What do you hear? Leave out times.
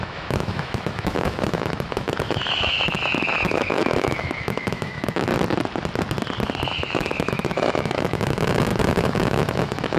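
Aerial fireworks in a dense, continuous barrage of bangs and crackling.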